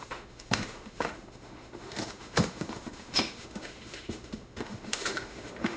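Box and packaging of a new radio transmitter being opened by hand: irregular clicks, scrapes and rustles.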